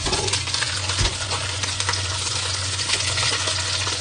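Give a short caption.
Raw sausages sizzling and crackling in hot oil in a frying pan as they are laid in.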